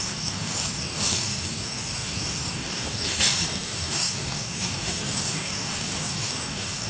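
Steady outdoor background noise: a low rumble with two faint, high, steady tones above it, and a brief soft rustle about three seconds in.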